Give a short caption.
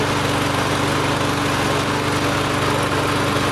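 Lawn-Boy push mower's small petrol engine running steadily, with its air filter off, after carb cleaner has loosened its gummed-up carburettor: running pretty good now.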